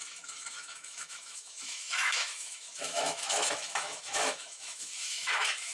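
Clinks and rattles of a brass clock movement being handled and turned over, its loose parts knocking. There is a sharp knock about two seconds in, a run of rattling knocks just after, and another sharp knock near the end.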